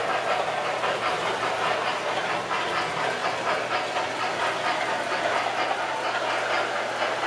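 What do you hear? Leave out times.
MTH Premier O-gauge model of a Pennsylvania Railroad Mikado steam locomotive and its passenger cars running on three-rail track, a steady rumble of wheels with a fast rhythmic clatter.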